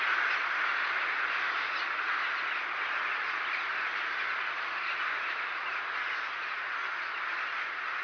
Binaural recording of huge amounts of birds (purple martins?) gathering on trees just before the dusk.
Recorded with Soundman OKM on Sony PCM D-100